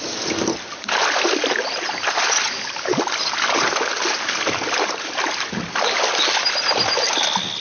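Water splashing and dripping as a wet mesh trap net is hauled up hand over hand into a boat, in irregular bursts, crowding the caught fish into the end of the net.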